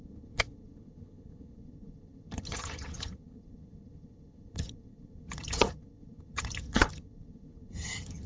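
Kitchen knife cutting down onto a wooden cutting board: one sharp knock about half a second in, then a cluster of knocks about four and a half to seven seconds in, with a couple of softer swishes between them.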